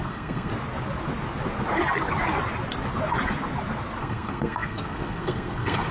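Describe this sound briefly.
Shallow stream water being stirred by people wading and groping with their hands: a few short splashes and sharp knocks over a steady faint outdoor hiss.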